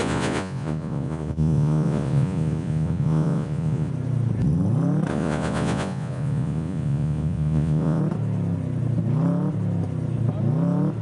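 Subaru boxer engine revved hard again and again, the revs rising and falling about once a second. Bursts of exhaust pops and bangs come near the start and about five and a half seconds in.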